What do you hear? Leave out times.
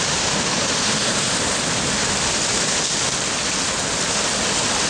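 Sea surf washing over a rocky shore: a steady rushing hiss that swells louder now and then as waves break.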